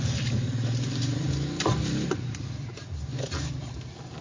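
A motor vehicle engine running steadily in the background, fading after the middle, with two sharp metal knocks about one and a half seconds in as the steel steering knuckle is worked against the strut's mounting bracket.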